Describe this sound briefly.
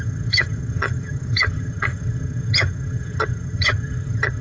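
Peregrine falcons feeding at the nest.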